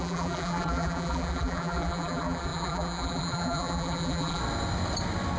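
Modern low-floor electric streetcar running along street track amid road traffic. A thin, high steady whine comes in about three seconds in, with a short click near the end.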